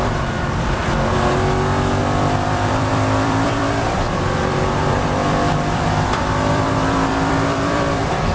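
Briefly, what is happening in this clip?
Aston Martin N24's 4.3-litre V8 race engine, heard from inside the cockpit, pulling hard through the gears. The revs climb and drop back at each upshift.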